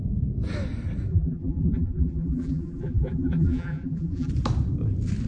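Footsteps rustling through dry leaf litter and brushing past stiff saw palmetto fronds, over a steady low rumble on the microphone. A longer swish of fronds comes about half a second in, then scattered crunches and snaps.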